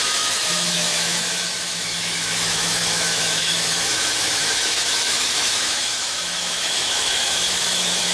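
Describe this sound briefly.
Homemade band sawmill blade ripping through a teak log.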